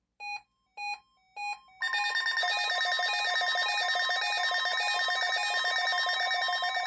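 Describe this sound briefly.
Several NOAA weather alert radios going off together for a Required Weekly Test.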